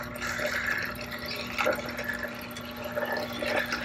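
Electric pottery wheel's motor humming steadily while hands work wet clay on the spinning wheel head, with soft, irregular wet rubbing and dripping sounds.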